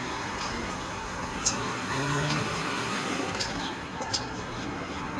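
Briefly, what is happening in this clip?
Steady outdoor background noise with short, high bird chirps scattered through it.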